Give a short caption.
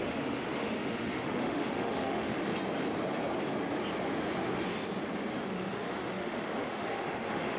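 Loaded container wagons of a long intermodal freight train rolling past on the rails.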